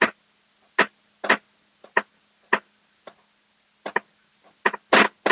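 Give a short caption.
Marker writing on a whiteboard.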